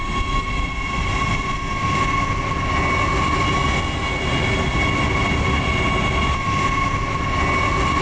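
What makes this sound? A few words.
electric train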